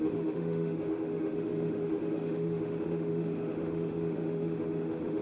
day of champions ... silverstone ... pit lane walkabout ... rode lavaliers clipped to hat to ls 11 ...